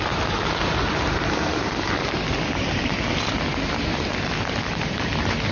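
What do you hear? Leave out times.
Steady rain falling, with many scattered drop ticks and a few sharper ones, over a faint low hum that comes and goes.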